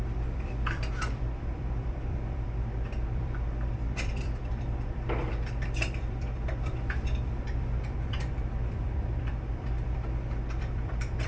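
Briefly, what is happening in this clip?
Scattered light metallic clinks and clicks over a steady low hum.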